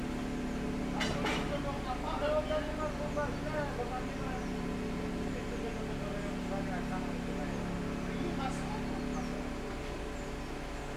Dekerta, Kraków, Poland - (814 XY) Glass garbage service
Stereo recording of a service collecting glass garbage.
Recorded with Rode NT4 on Sound Devices Mix-Pre6 II.